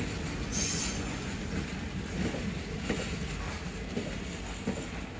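Indian Railways passenger coaches rolling slowly past on an arriving express, their wheels clacking irregularly over rail joints over a steady rumble. A brief high squeal comes about half a second in, and the sound eases slightly as it goes on.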